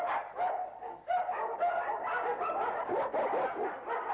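German shepherd barking repeatedly behind a gate, about three barks a second, with a brief pause about a second in.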